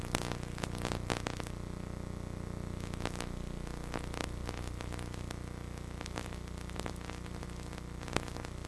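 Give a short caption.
Blank videotape audio track: low electrical hum with steady static and scattered crackling clicks throughout.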